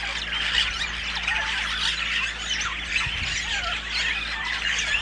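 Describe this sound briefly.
Dense chorus of many birds calling at once, full of squawks and chirps.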